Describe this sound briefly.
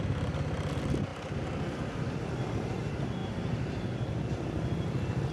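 Road traffic going by.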